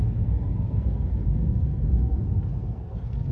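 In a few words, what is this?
rumble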